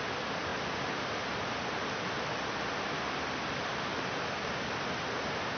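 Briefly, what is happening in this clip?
Heavy rain falling steadily, a dense even hiss with no break.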